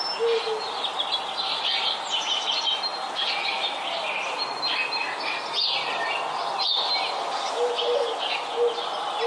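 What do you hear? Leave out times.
Several birds calling together: many short high chirps and twitters, with runs of short low notes repeated underneath.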